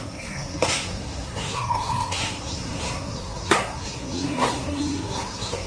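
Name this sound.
birds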